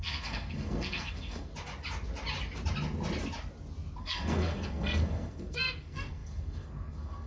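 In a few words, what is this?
cockatiel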